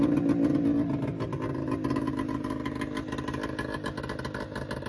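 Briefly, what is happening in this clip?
A 1977 Arctic Cat Jag 2000 snowmobile's two-stroke engine running while the sled stands still.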